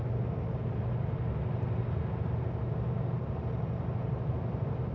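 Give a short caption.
Kenworth W900L semi truck driving at a steady speed: a continuous low diesel engine hum mixed with road and wind noise.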